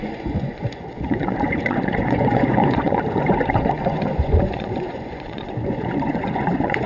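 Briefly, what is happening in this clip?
Scuba divers' exhaled air bubbling from their regulators underwater, heard muffled through a GoPro's waterproof housing.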